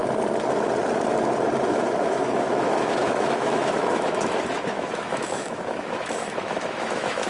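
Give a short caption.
Iceboat runner blade scraping and rumbling steadily over the ice as the boat sails.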